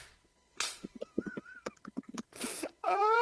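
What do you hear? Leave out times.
Men laughing hard.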